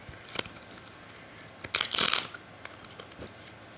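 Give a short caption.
A deck of playing cards being handled in the hands: soft scattered card clicks.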